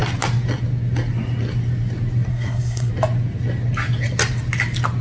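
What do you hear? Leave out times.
Close-up eating sounds: chewing fried catfish and fries, with small clicks and light crinkles of the paper food liner, over a steady low hum.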